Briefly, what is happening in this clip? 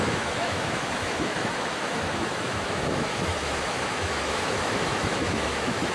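Rough sea surf breaking and churning in a steady, unbroken rush of water, with wind buffeting the microphone.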